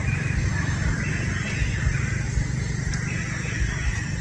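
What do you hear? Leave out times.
A low vehicle engine hum that fades slowly away.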